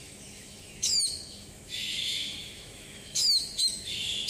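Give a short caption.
A white-eye nestling giving short, high begging chirps that sweep downward, about eight in all at uneven gaps, with a soft hiss between some of them. It is a hungry chick calling to be fed.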